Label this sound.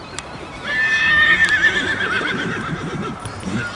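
horse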